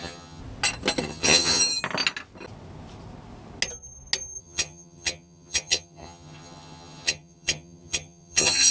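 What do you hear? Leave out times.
Hammer striking a wrench on a seized bolt of a bus's air brake chamber mount to break it loose. Each blow rings sharply.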